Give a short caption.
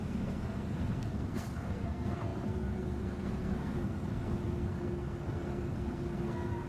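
Cabin noise of a Boeing 767-200ER heard from a seat over the wing during landing and rollout: a loud, steady rumble of engines and airflow carrying a thin whine.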